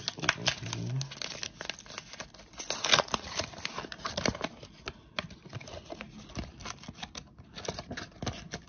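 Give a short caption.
Sheet of paper crinkling and tearing in irregular crackles as it is unfolded and pulled open by hand.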